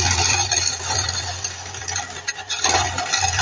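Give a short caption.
Hand-held turning tool cutting a long wooden spindle spinning on a lathe: uneven rasping scrapes that swell and fade as the tool works along the wood.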